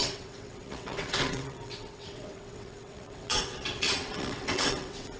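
Scattered light metallic clinks and knocks, about five over a few seconds, from a moped exhaust pipe being handled and offered up to the bike's frame, over a faint steady hum.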